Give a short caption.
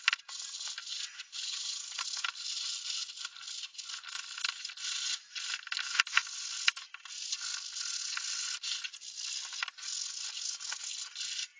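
A toothbrush's bristles scrubbing a white leather Nike Air Force 1 Low sneaker lathered with shoe cleaner, in rapid back-and-forth strokes with a few short pauses.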